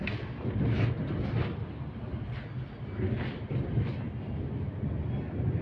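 LVS-86K tram running over the rails with a steady low rumble, its wheels giving about eight irregular clacks as they pass over track joints and the crossings at a tram-track junction.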